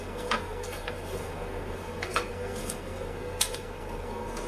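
Light metallic clicks and clinks as Stihl MS 250 chainsaw parts and hand tools are handled during reassembly, about half a dozen scattered ones with the sharpest near the end. A steady low hum runs underneath.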